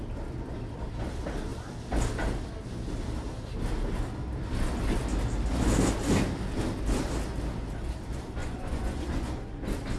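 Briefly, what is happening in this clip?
Tatra T3A tram running along the track, heard from inside the car: a steady low rumble of wheels and running gear.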